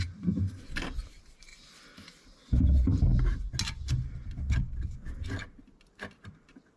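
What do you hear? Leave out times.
Steel parts of a Veritas plough plane being handled and adjusted on a workbench: scattered sharp metallic clicks and clinks from the fence, rods and fittings, with four longer bouts of handling noise.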